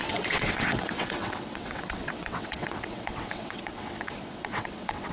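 Playing cards being handled and laid on a table: light, irregular clicks and taps, thickest in the first second and sparser after.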